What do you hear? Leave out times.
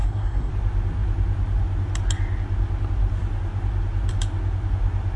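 Computer mouse clicking.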